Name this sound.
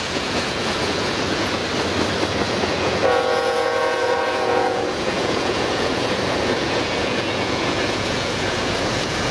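freight train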